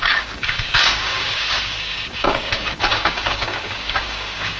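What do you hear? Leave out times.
Old film soundtrack with a steady faint hiss and a few sharp knocks and clinks, about three of them standing out: a wooden chair being sat in and glass bottles being handled.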